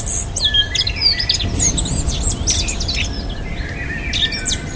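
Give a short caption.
Songbirds singing.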